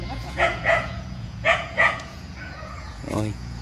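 Dog barking: two quick pairs of short, sharp barks about a second apart, then a weaker bark near the end, over a steady low hum.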